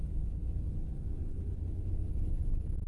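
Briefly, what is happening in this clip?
A car driving, heard from inside: a loud, steady low rumble of road and engine noise.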